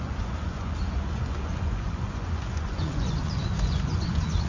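Outdoor ambience: low rumble of wind on the microphone, with faint birds chirping from about halfway through and a low steady hum joining about three seconds in.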